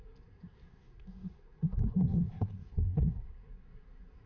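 Muffled low thumps and rubbing from a hand and pen moving on the drawing desk, in two short clusters about a second apart.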